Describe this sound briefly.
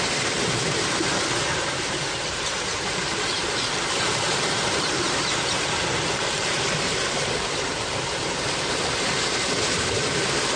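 Sea waves washing onto the shore.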